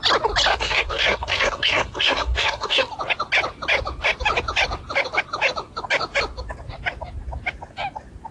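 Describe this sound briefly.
Chukar partridges calling: long runs of rapid, repeated clucking notes.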